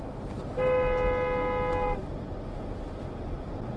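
Car horn sounding one steady honk of about a second and a half, a warning at a car pulling out in front, over the low rumble of road noise.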